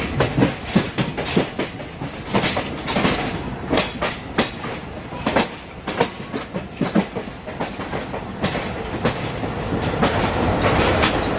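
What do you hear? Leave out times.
Passenger train coaches running over the rails, heard from on board.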